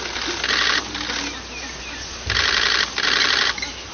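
Camera shutters firing in rapid bursts, about four bursts of half a second to a second each, with short gaps between.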